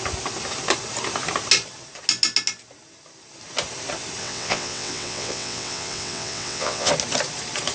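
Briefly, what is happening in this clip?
Foil sauce pouch crinkling and crackling as it is squeezed and emptied over the pot, over a steady hiss.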